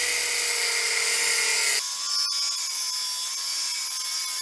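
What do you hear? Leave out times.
Workshop power tools running in three cut-together clips: first a motor whining and dropping in pitch.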